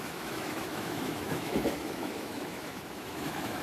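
Sea surf washing steadily over shoreline rocks.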